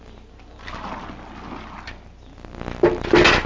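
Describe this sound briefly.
Intermittent knocks and thumps of kitchen work at a large steaming pot of soy milk, with liquid being poured and sloshed.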